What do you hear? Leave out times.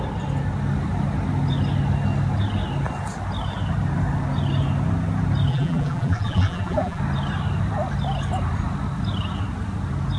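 A steady low mechanical hum.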